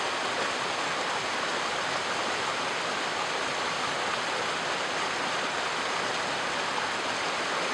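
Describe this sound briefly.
Steady rushing of a shallow forest stream running past rocks.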